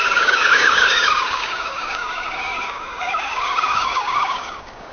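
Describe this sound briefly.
Axial SCX10 Deadbolt RC crawler's electric motor and gearing whining as it climbs a dirt bank.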